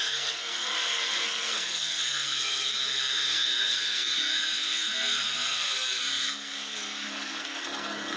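Handheld power tool with an abrasive cutting wheel cutting steel, a loud high whine whose pitch wavers as it bites; the whine drops away about six and a half seconds in.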